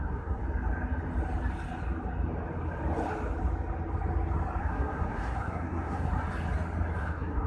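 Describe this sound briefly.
Steady low rumble of a moving vehicle's engine, tyres and wind on a paved road.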